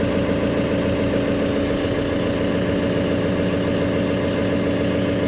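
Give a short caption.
A vehicle's engine idling steadily, heard from inside the cabin.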